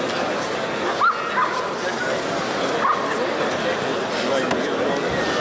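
German Shepherd dog giving two short, high yelps, one about a second in and one about two and a half seconds in, over a steady background murmur of voices. There is a sharp click shortly before the end.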